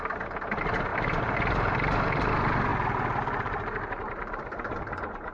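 IMT 533's IMR three-cylinder diesel engine, the 42 hp version, running. It swells about a second in, then fades away, its firing strokes slowing near the end as it runs down.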